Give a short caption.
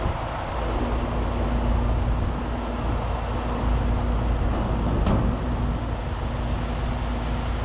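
Diesel engine of a heavy rotator tow truck running steadily while its boom is worked.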